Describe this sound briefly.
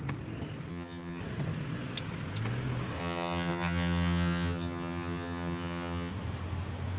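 Torque wrench ratcheting with sharp irregular clicks while cylinder head bolts are tightened to 60 lb-ft; a click signals each bolt has reached the set torque.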